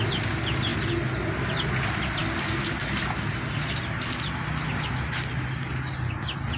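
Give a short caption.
A brood of ducklings and ducks feeding.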